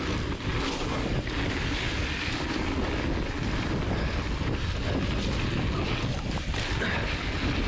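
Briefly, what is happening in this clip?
Wind buffeting a GoPro's microphone and mountain-bike tyres rolling fast over a dirt trail, with scattered knocks and rattles from the hardtail bike going over bumps.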